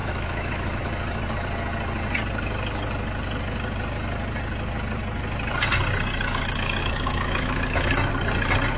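Farm tractor engine running steadily, with rattles and clanks from the loader and pallet forks and a louder engine note from about five and a half seconds in as the tractor moves.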